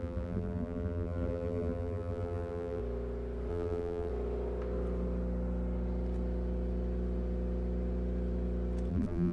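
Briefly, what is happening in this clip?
2016 Subaru WRX's turbocharged 2.0-litre flat-four running at a steady, raised cold idle, heard through a catless J-pipe and Tomei Expreme Ti titanium exhaust.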